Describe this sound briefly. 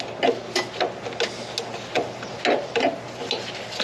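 Hand ratchet clicking in irregular bursts.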